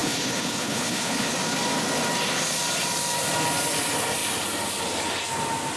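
Freight train led by a GE AC44CW diesel-electric locomotive passing close at speed, a steady loud rumble of engines and wheels on the rails. A thin steady whine rides over it and fades out about six seconds in.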